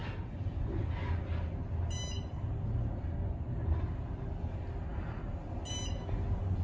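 Otis elevator car, which the uploader thinks is a Gen2, travelling upward: a steady low rumble inside the cab. Two short high beeps sound about four seconds apart as the car passes floors.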